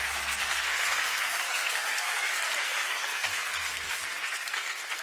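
Audience applause, a dense steady clapping that cuts off suddenly near the end.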